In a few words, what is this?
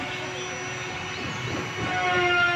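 hum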